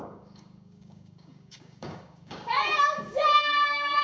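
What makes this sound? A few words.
cricket ball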